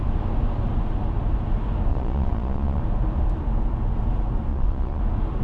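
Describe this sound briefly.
Steady low road and engine noise inside the cabin of a BMW 730d diesel saloon cruising at motorway speed.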